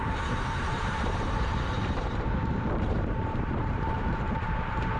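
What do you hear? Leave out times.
Wind rushing over the microphone of a bike-mounted camera on a road bike racing at about 30 mph, with a steady high-pitched hum running underneath.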